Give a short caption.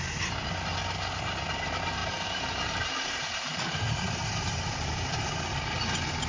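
Engines of worksite machinery running.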